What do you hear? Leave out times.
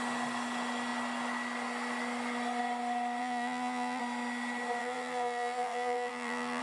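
CNC router spindle running steadily as its small bit carves relief into a marble gravestone: a constant hum and whine under a gritty cutting noise.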